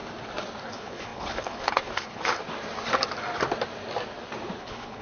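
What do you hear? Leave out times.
Makeup packaging being handled and set down on a table: scattered sharp clicks and light knocks of cardboard boxes and plastic cases, with faint voices in the background.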